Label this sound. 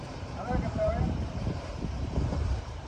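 voice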